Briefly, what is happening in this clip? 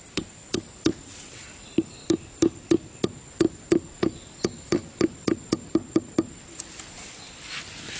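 Hand tools scraping and rustling in dry sandy soil beside a hole.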